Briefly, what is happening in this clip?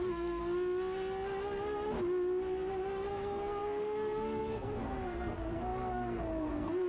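Naturally aspirated BMW S38 straight-six, de-stroked to 3.3 litres and revving to about 10,500 rpm, in a Ford Escort Mk2 race car, heard from inside the cockpit at full throttle. The note holds high with a few short breaks at gear changes.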